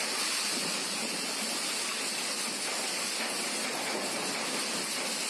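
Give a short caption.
Heavy downpour in a storm.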